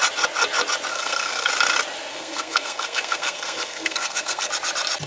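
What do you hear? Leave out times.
A handheld brush scrubbing rust off a rusty cast-iron coin bank.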